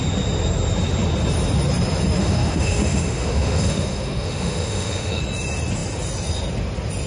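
Autorack cars of a CSX freight train rolling past: a steady low rumble of steel wheels on the rails, with faint high squealing tones from the wheels now and then.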